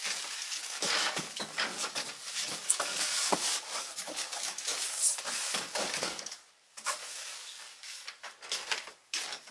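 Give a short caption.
Large cardboard shipping box being shoved and dragged across a wooden floor, with cardboard scraping and rustling.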